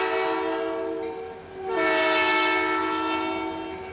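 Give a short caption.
BNSF diesel locomotive's multi-chime air horn sounding seven blasts in a row, several long and the later ones shorter, each a steady chord of several tones.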